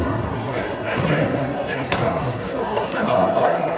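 Indistinct voices of players and spectators carrying through a large, echoing indoor hall, with a few sharp thuds of a soccer ball being kicked on artificial turf.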